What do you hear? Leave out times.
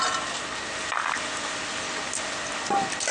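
Shelled green peas stirred and sifted by hand in a stainless steel bowl.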